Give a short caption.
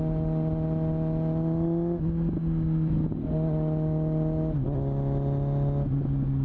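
Kawasaki Z900 inline-four engine through a LeoVince LV10 slip-on exhaust, heard onboard while riding: the note climbs with the revs several times, steps in pitch at gear changes, and holds steady between.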